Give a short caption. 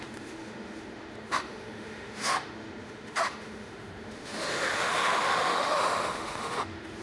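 Steel notched trowel scraping through wet thinset mortar on a board, combing it into ridges to set an even bed thickness.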